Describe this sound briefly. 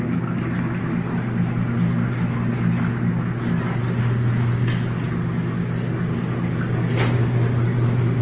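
Steady low mechanical hum of a running laundry machine.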